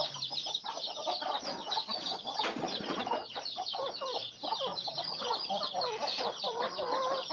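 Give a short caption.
Farmyard chickens clucking and calling, over a steady chorus of quick, high, falling chirps.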